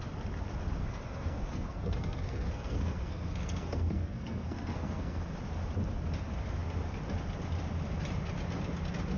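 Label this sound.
log flume ride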